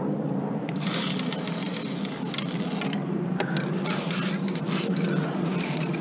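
Aerosol spray paint can spraying in several hissing bursts of a second or two each, over a steady low hum.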